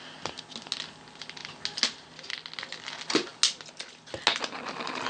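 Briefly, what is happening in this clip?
Plastic slushie cup being handled as its straw and lid are pulled off: scattered sharp clicks and crinkling.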